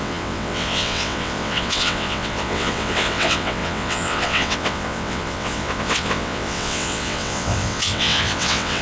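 Small handling noises on a workbench: scattered light clicks and taps as wiring is handled, with sharper clicks about two seconds in and about eight seconds in.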